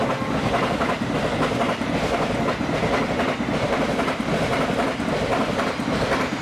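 Passenger train coaches passing close at speed: a steady rumble of steel wheels on rail with a regular clickety-clack as the wheel sets cross rail joints. The noise drops off near the end.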